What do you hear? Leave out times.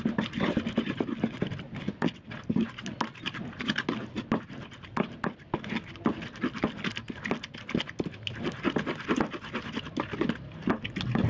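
Pestle pounding and grinding chili sambal in a cobek mortar.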